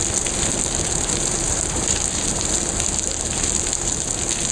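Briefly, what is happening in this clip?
Heavy monsoon rain pouring steadily, splashing on pool water and paving.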